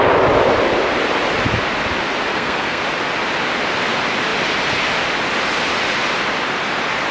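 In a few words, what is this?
rifle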